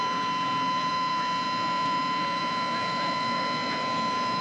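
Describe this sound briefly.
A steady whine of several sustained high tones over the general noise of a busy exhibition hall.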